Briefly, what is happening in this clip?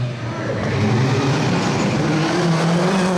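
Rally cars accelerating hard past, one after another, with engine revs climbing and dropping through gear changes and brief tyre squeal.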